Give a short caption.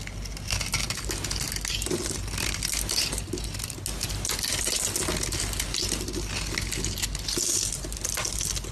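A knife blade cutting and shaving thin layers off a bar of dry soap: dense crisp crackling and scraping as curls and flakes break away.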